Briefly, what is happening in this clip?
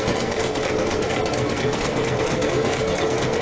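Domestic electric sewing machine stitching a seam at a fast, even pace.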